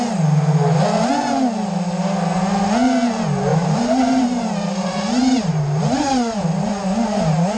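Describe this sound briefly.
Arris 250B racing quadcopter's brushless motors buzzing loudly, heard from its onboard camera.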